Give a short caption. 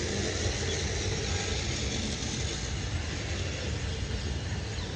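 Steady outdoor background noise.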